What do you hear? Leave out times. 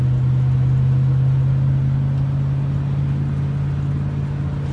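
Chevrolet K30 squarebody pickup's V8 engine pulling steadily under a heavy load of wood, heard from inside the cab.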